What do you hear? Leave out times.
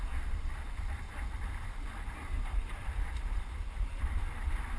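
Wind rumbling steadily on a helmet-mounted GoPro's microphone as a road bike rides along at speed.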